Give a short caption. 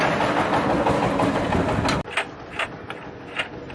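Scattered light metal clicks and knocks.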